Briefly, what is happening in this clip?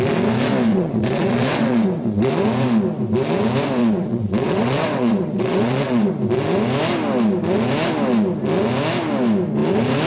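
A classic racing motorcycle's engine being revved while stationary.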